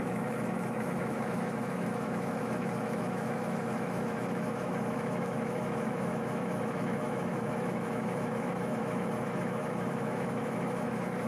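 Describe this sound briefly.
Metal lathe running steadily with its motor and gear train whirring, spindle in reverse and lead screw engaged, during a single-point threading pass with a carbide tool on a resin pen blank.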